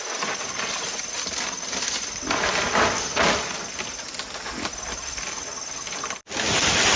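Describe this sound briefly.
Dry palm-leaf thatch rustling and crackling as it is handled and walked on along a bamboo roof frame.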